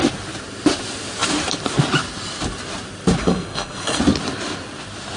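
Scattered light knocks and rustles from objects being handled and someone moving about a small room, some sharper than others.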